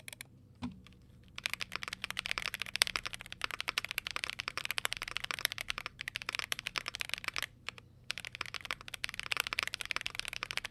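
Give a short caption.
Typing on a Yunzii AL75 mechanical keyboard: factory-lubed Yunzii Cocoa Cream V2 linear switches and doubleshot PBT keycaps on a gasket-mounted polycarbonate plate, with only case and plate foam inside (no PE foam or PET switch film), giving a clean, clacky sound.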